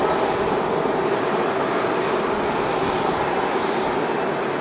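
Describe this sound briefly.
Air Canada jet airliner's engines running at taxi power as it rolls past: a steady, loud rushing noise with a high whine over it.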